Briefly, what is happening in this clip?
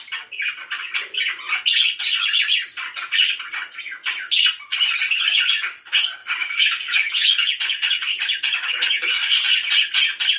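A small flock of pet budgerigars chirping and chattering together in a cage: a dense, unbroken stream of quick, overlapping chirps and calls.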